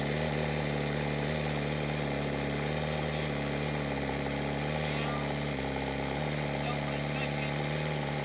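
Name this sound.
motorcycle engine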